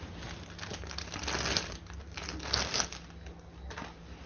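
Clear plastic packaging bag crinkling as a plastic phone holder is pulled out of it, with two louder rustles about a second and a half and three seconds in.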